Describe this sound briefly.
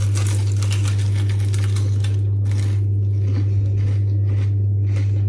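Crisp fried-pastry pies in cardboard sleeves being bitten into and chewed.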